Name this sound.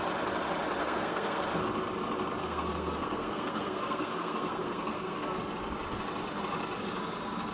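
rolling machine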